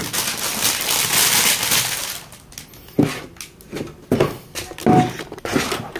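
Thin plastic wrapper crinkling as it is pulled off a plastic toy. After that, a few separate knocks and taps as the plastic toy is handled and set down on the table.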